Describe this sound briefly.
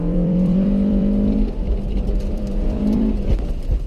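Honda CRX engine heard from inside the cabin, revving up and falling back again and again as the car accelerates and slows through the cones.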